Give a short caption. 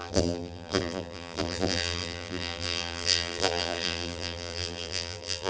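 Light, dry roasted makhana (puffed lotus seeds) being dropped by hand into a stainless-steel mixer-grinder jar: scattered taps and clinks of the seeds and the hand against the steel jar and bowl.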